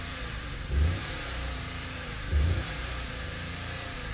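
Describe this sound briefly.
A 2007 Buick Lucerne's engine is held at high revs while being run to destruction.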